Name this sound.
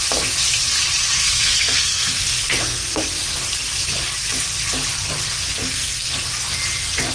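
frying food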